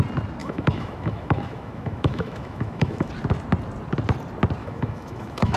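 Basketball being dribbled on an asphalt court: sharp bounces in a steady rhythm about every two-thirds of a second, with two loud bounces close together near the end.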